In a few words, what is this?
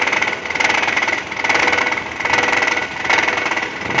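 vibratory pile hammer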